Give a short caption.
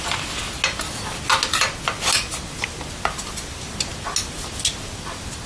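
Scattered light metallic clicks and clinks of small screws and a screwdriver handled against a steel computer case and hard-drive cage.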